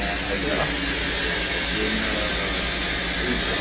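Steady hiss of cold nitrogen gas flowing through a whole-body cryotherapy cabin, with faint voices underneath.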